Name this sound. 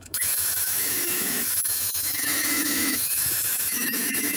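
angle grinder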